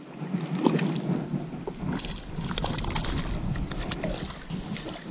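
Lake water sloshing and lightly splashing around a log as a hooked fish is worked beside it, with scattered clicks and scrapes of hand and fishing-gear handling. A low wind rumble on the microphone swells in the middle.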